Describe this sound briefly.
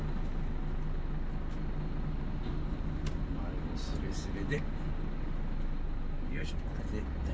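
Tractor unit's diesel engine running steadily, heard from inside the cab while the truck creeps along.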